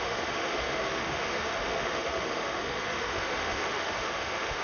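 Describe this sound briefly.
Steady, unbroken noise of jet engines and rushing air heard inside a military jet's cockpit, with faint high steady whining tones over it.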